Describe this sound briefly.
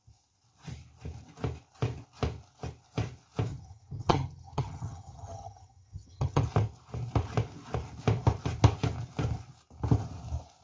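Wooden spatula stirring and working thick potato-and-oat fufu dough in a nonstick saucepan.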